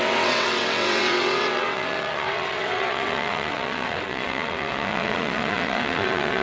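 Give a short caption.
Chevrolet pickup's stock gasoline engine at full throttle, pulling a weight-transfer sled.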